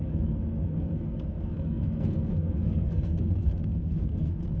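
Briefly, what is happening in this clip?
Car driving along a road, heard from inside the cabin: a steady low rumble of engine and tyre noise.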